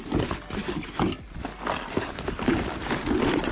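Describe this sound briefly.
Irregular clacks and knocks of fishing gear being handled, lures and tackle boxes being moved and set down close to the microphone.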